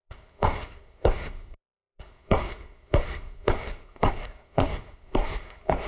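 Footsteps, about nine even steps at roughly two a second, each a sharp knock with a short tail.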